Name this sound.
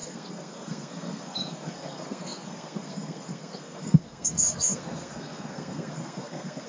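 mallard hen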